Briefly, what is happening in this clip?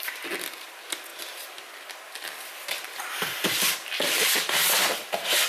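Cardboard product box handled by hand.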